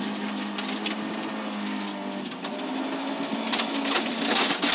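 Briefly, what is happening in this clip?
Volvo 240 rally car's engine heard from inside the cabin under hard acceleration, revs repeatedly climbing and dropping through the gears. Several short loud rushes of noise, like gravel spraying against the underbody, break through at intervals.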